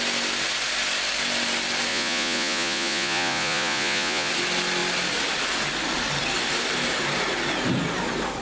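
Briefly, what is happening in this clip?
Corded jigsaw cutting through a kitchen worktop, the motor running steadily under load.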